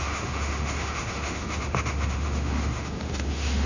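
A red marker scratching back and forth on paper, colouring in a small circle on a worksheet with quick faint strokes.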